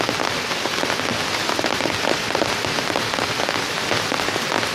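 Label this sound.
rain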